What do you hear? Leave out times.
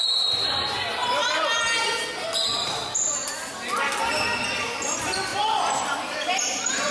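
Basketball bouncing on a hardwood gym floor during play, with voices calling out, all echoing in a large gym.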